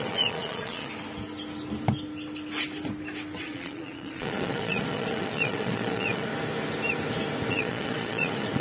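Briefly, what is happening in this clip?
Newly hatched quail chicks peeping.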